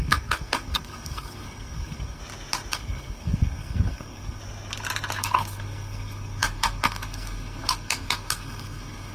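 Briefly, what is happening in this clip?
Small plastic toy pieces being handled, tapping and clicking against each other in quick clusters of sharp clicks, with a couple of brief soft rustles in between.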